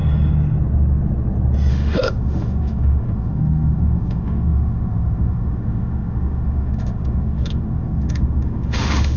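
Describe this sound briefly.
A person smoking a pre-roll in a parked car's cabin, over a steady low hum.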